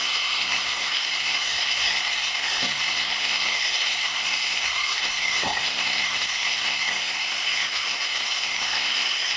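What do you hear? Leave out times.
Steam locomotive SR U Class No. 1638 standing with steam up, giving a steady hiss of escaping steam.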